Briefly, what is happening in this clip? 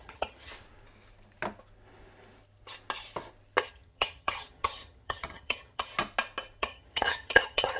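Pots and a metal utensil clattering on a pan: a few scattered knocks.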